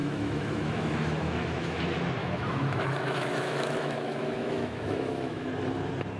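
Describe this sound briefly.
Several Whelen NASCAR Euro Series stock cars racing past, their V8 engines rising and falling in pitch as they brake, shift and accelerate through a corner.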